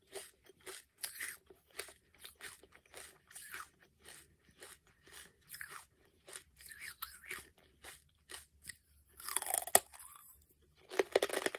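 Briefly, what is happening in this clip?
Close-miked mouth sounds of a person biting into and chewing a hard block of charcoal: rapid crisp crunches and crackles.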